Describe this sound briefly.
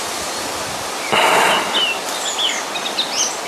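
Outdoor ambience: small birds chirping over a faint hiss.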